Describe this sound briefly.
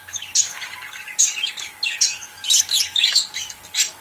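Budgerigar chatter: a continuous run of quick, high chirps and warbles with no pause.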